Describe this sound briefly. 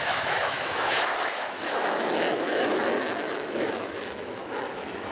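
Mitsubishi F-2 fighter's single F110 turbofan at full afterburner on takeoff.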